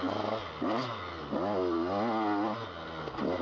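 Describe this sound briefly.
Dirt bike engine revving up and falling back again and again as the throttle is worked on rough ground, with scattered knocks and clatter from the bike.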